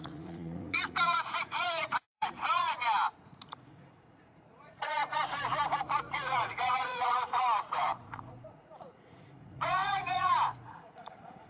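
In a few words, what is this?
SUV engine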